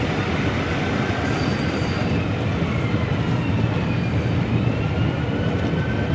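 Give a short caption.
Locomotive-hauled charter train running at speed, its coaches' wheels rumbling on the rails, heard through an open carriage window.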